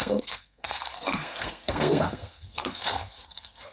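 Cards and paper being handled on a tabletop: irregular rustling and crinkling with short light clicks.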